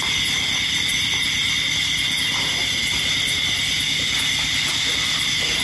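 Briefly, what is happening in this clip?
Steady chorus of night insects, crickets chirring in an even high drone, with a few faint clicks.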